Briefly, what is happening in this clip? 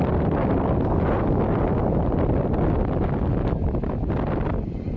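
Wind buffeting the microphone of a moving vehicle, with the vehicle's running noise underneath.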